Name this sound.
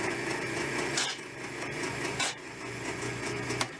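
motorcycle engine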